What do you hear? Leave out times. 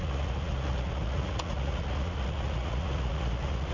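Loud, steady machine hum and drone, unchanged throughout, with a few faint clicks from wires being handled.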